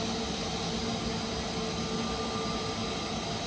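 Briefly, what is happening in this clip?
Jet engines of an Airbus A320-family airliner running at low taxi power: a steady rush of noise with a steady whine over it.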